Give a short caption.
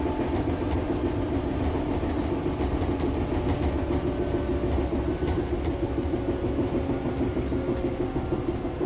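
Tobu 6050-series electric car running, heard from inside just behind the crew cab. The TM-63 traction motor and gear whine glides slowly down in pitch over the rumble and rhythmic clatter of the bogies on the rails. The loose doors rattle.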